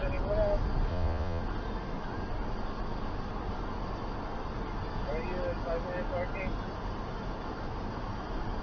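A sharp crack as a tree branch strikes the front of a moving van, followed by steady road and engine noise heard from inside the cab as the van keeps driving fast.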